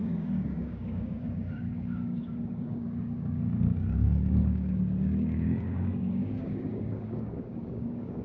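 Low, steady hum of a motor vehicle engine running, growing louder about halfway through.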